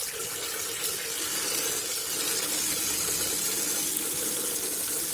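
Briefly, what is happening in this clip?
A kitchen tap running steadily into a stainless steel sink, the stream splashing over fish being rinsed under it.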